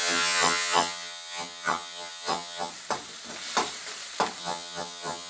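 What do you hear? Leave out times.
Warm rice and pork belly sizzling in an iron wok while a ladle scrapes and knocks against the pan, turning the rice to coat it with oil.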